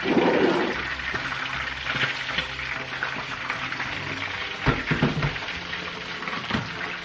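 Whole tilapia deep-frying in hot oil in a wok: a steady crackling sizzle, with a brief knock about four and a half seconds in.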